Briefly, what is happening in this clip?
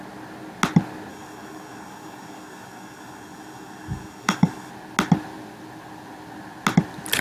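Clicks from operating a computer's pointer: about eight sharp clicks at irregular intervals, most heard as quick pairs, over a faint steady hum.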